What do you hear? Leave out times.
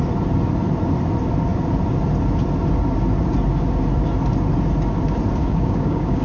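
Jet airliner cabin noise in cruise, heard from inside the cabin: a loud, steady drone of the turbofan engines and the air rushing past, with several steady hum tones running through it.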